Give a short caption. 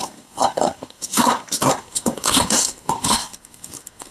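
Hard ice being bitten and chewed.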